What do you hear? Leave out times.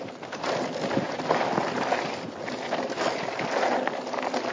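Downhill mountain bike rolling fast over a rough dirt trail: tyres crunching over dirt and rocks, with a steady run of knocks and rattles from the bike.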